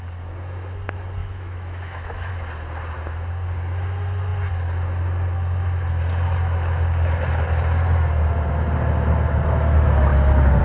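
UAZ Patriot SUV's engine running as it drives up a snowy forest track toward the microphone, growing steadily louder as it comes close, with a wavering engine note over a low rumble.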